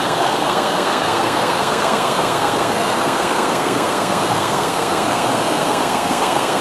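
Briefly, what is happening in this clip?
Shallow rocky stream rushing steadily over stones.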